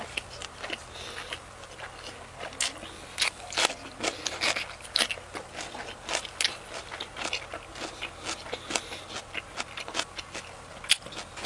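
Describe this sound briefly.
Close-miked chewing and wet mouth sounds of a person eating rice, egg and cured pork. Many short, sharp smacks and clicks come at an irregular pace.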